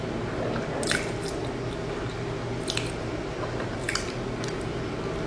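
Close-miked biting into and chewing a soft round glazed pastry, with wet mouth clicks about three times.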